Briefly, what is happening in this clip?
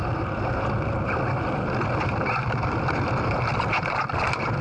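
Calibre Bossnut mountain bike rolling along a dry dirt trail, heard from a camera on the bike: a steady rumble of tyres on dirt and gravel mixed with wind on the microphone, with a few sharp knocks from bumps.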